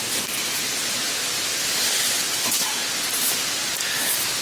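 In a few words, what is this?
sandbag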